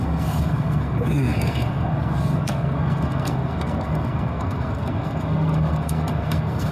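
A steady low hum of a running motor, with a few sharp clicks and a short falling voice sound about a second in.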